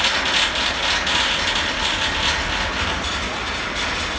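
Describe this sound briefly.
Steady low rumble with a rushing noise on board a car ferry: wind on the microphone over the ship's machinery and the sea.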